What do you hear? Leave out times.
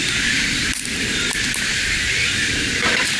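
Small dry twigs being snapped by hand into short lengths as fuel for a wood-gas twig stove: about ten sharp cracks at irregular intervals, over a steady background hiss.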